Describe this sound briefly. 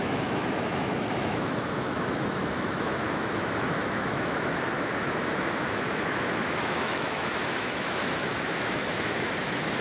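Ocean surf: a loud, steady wash of breaking waves that swells and eases slightly.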